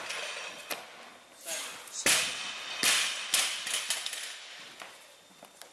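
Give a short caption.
Weightlifting gym with sudden heavy impacts and clanks from loaded barbells with rubber bumper plates.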